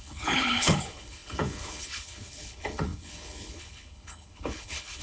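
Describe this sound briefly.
A cloth towel rubbing along a metal dance pole, wiping it clean.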